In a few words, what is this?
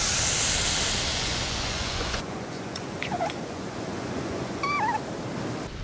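frying food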